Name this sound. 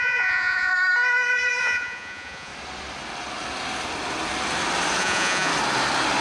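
ambulance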